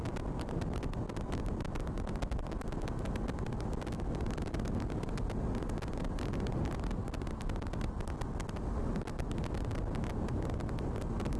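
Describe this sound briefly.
Sport motorcycle cruising at highway speed: a steady rush of wind on the microphone, with engine and road noise underneath.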